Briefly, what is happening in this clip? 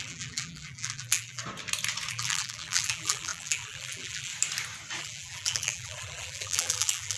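Several cats crunching dry kibble from food trays, a dense run of small crunching clicks.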